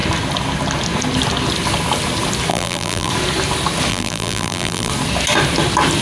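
Gravy simmering in a kadai with soft bubbling and popping as fresh cream is stirred in, then a few sharp knocks near the end.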